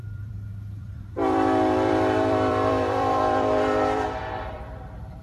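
Diesel freight locomotive's air horn sounding one long blast of about three seconds, a loud chord of several tones that starts abruptly and then fades away. Under it runs the low, steady rumble of the passing diesel locomotives.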